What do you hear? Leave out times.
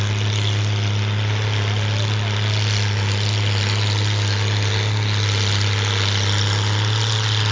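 Antique International tractor engine under steady load, pulling a weight-transfer sled at a held pace.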